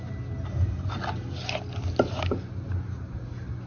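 Wooden pestle and spoon working cut cherry tomatoes in a clay mortar: a string of irregular dull knocks against the pot, roughly half a second to a second apart.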